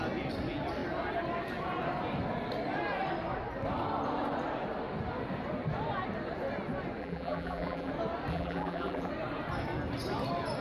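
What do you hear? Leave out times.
Basketball bouncing on a hardwood gym floor during play, over steady crowd chatter echoing in a large gymnasium.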